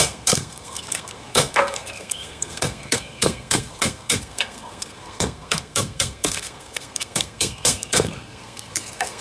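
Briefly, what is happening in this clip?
Skandia hatchet chopping and splitting kindling sticks off a wooden plank.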